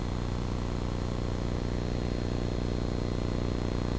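Steady low hum with a buzz and an even hiss, unchanging throughout, with no speech.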